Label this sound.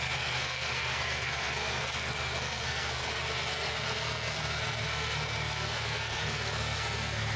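tractor engine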